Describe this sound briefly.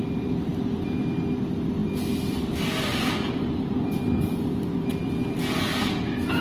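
CNC four-side wood board cutting machine running, its vacuum blowers and dust extraction making a steady hum with a constant tone.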